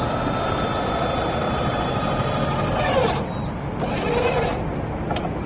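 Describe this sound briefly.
PowerMate L1 stair climber's 12 V electric lift motor whining as it runs a climbing cycle.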